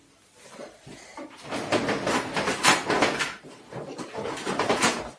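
A window roller shutter being pulled up by its strap, the slats rattling as they roll up. It starts after about a second and a half of quiet and stops abruptly near the end.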